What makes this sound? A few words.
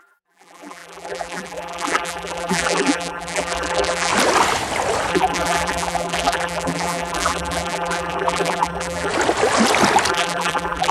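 water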